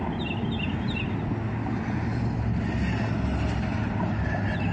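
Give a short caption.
Steady hum of road traffic.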